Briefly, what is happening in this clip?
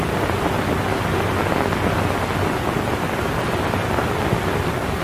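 Steady hiss with a faint low hum: the background noise of an old 1930s film soundtrack, with no dialogue.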